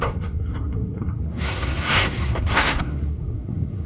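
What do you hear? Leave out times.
A 12 mm hex key scraping and clicking in a steel oil-sump drain plug as it is worked loose and unscrewed by hand: a few short, scattered scrapes and taps over a low hum.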